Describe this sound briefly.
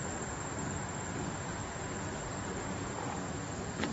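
Steady high-pitched drone of insects calling in summer vegetation, unbroken throughout. A few short sharp sounds stand out over it now and then.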